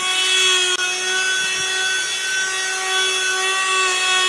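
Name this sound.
power tool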